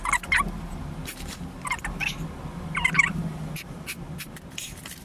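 A woman crying: three or four short, high-pitched sobbing whimpers, with small clicks and rustles between them.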